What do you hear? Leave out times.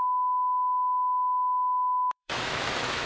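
TV colour-bar test tone.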